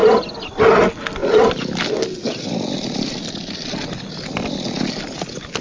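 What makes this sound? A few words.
bear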